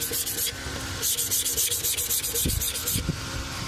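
Sandpaper on a rubber backing pad rubbed by hand over a bamboo piece in quick, even strokes, about ten a second. There is a short bout, a brief pause about a second in, then about two seconds more. It stops near the end, where a few soft knocks follow.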